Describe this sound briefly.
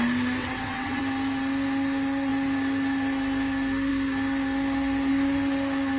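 Countertop blender motor running steadily while oil is streamed in to emulsify egg, mustard and herbs into a thick mayonnaise-style sauce.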